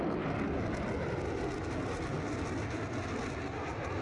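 Jet aircraft flying overhead in a display: a loud, steady rumble of jet engine noise that eases a little toward the end.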